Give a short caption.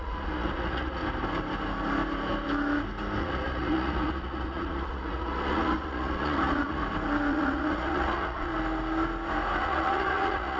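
1965 Plymouth Barracuda race car's engine under hard acceleration, heard from inside the stripped cabin.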